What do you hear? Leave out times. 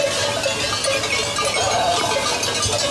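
Bells on a grazing flock of sheep clinking and jangling irregularly.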